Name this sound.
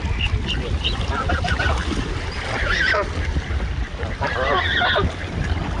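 waterbirds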